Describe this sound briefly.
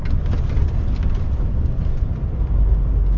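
DAF truck's diesel engine and tyre noise heard inside the cab while driving: a steady low drone, with scattered light clicks and knocks throughout.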